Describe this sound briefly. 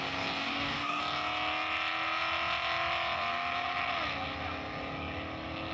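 Two vintage gasser drag cars accelerating hard side by side down the strip.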